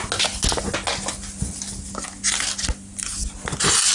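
Handling noise of a thick blue hook-up cable being pulled and threaded through a mains connector: rustling and scraping with light knocks. There is a sharp click about three seconds in and a louder burst of rustling near the end.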